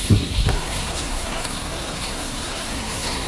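Steady outdoor background noise, a low rumble with hiss, with a few brief low thumps in the first second.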